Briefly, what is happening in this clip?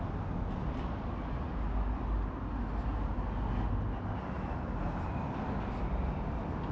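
Road traffic on a city street: a steady rumble of passing vehicles.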